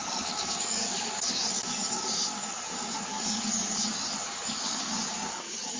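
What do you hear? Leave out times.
Angle grinder fitted with a sanding disc running against pine boards.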